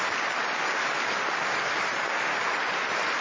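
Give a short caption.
A large audience applauding, a dense, steady ovation.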